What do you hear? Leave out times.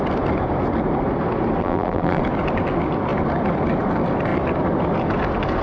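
Waterfall water pounding and splashing right onto the microphone, a loud steady rush.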